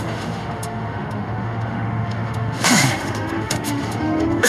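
1989 Chevrolet Camaro RS engine idling steadily with the hood up, a low even hum. Two brief sharp noises cut in over it, about three seconds in and again near the end.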